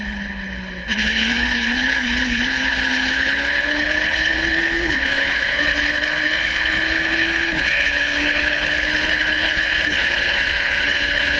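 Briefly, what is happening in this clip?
Radical race car's motorcycle-derived engine running hard at racing speed, heard from the open cockpit. Its note rises and falls with the throttle through the corners.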